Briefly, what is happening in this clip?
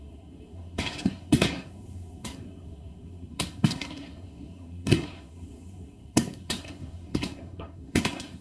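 Popcorn kernels popping in a covered pan, the pops knocking against the glass lid: sharp single pops at irregular intervals.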